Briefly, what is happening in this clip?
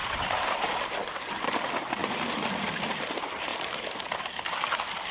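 Wooden dog sled's runners sliding and scraping over wet, slushy snow: a steady hiss that swells and fades.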